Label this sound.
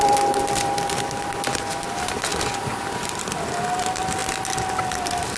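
laptop disassembly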